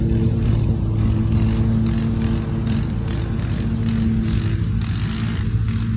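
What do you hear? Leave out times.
An engine running steadily at an even pitch.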